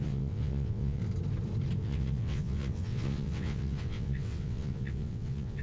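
Steady low road and tyre rumble heard inside the cabin of a Tesla electric car driving along a street.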